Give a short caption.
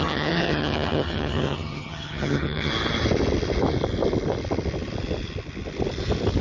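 A radio-controlled model airplane's engine running on the ground with its propeller turning.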